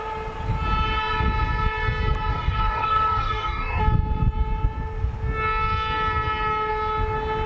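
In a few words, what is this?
train horn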